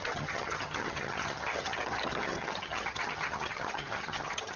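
Audience applauding steadily, many hands clapping in welcome for a speaker.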